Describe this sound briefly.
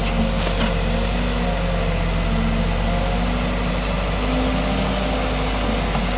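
Escorts Digmax backhoe loader's diesel engine running steadily as the digging arm works, its pitch shifting slightly. There are a few sharp knocks.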